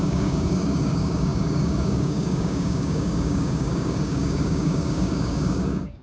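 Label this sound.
balloon burner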